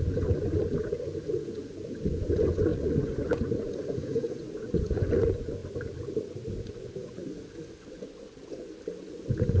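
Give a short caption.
Scuba regulator exhaust heard underwater.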